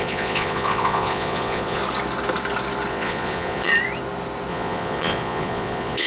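Brewed coffee poured from the glass bowl of a vintage Cory vacuum coffee brewer into a ceramic mug: a soft filling trickle. In the second half come three sharp clinks, the loudest sounds.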